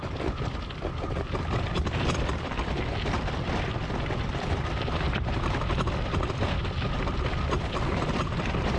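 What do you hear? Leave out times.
Mobility scooter riding over a rough path: a steady rumble with constant small rattles and knocks, and wind buffeting the microphone.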